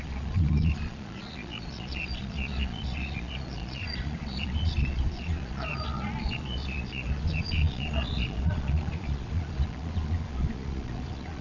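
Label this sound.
bird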